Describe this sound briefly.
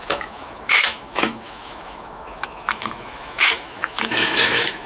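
Irregular sharp clicks and knocks of a cordless drill and a wooden disc being handled on a wooden workbench.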